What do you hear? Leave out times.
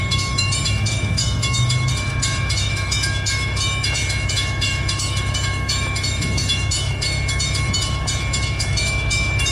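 Mechanical railroad crossing bell ringing with fast, even strokes, a metallic ring that keeps going without a break.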